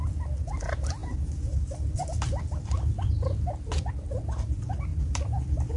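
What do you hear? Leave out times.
Francolins pecking at food in a plastic bottle feeder: a steady, irregular patter of beak taps and small clicks, over a low steady rumble.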